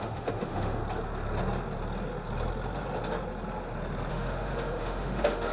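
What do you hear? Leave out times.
Kubota M6040SU tractor's four-cylinder diesel engine running steadily under load as it pulls a disc plow through dry ground.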